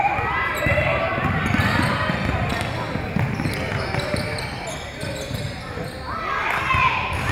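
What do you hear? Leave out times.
A basketball being dribbled on a hardwood gym floor in live play, with repeated bounces, sneakers squeaking and indistinct players' voices in a large gym.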